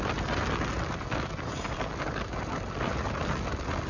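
Steady wind noise buffeting the microphone over the low rumble of a car driving along a road.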